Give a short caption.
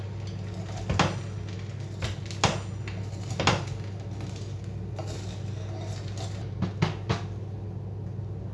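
A kadayıf pastry slid from a flat lid back into a hot frying pan.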